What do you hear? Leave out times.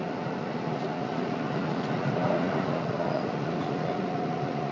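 Running noise of a Kintetsu 1031 series electric train with Hitachi GTO-VVVF drive travelling between stations: a steady rumble of wheels on rail with a steady whine throughout, and a few sharp clicks of the wheels over rail joints.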